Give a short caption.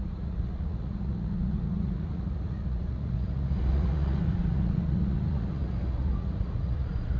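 Vehicle engines idling in stopped traffic: a steady low engine hum.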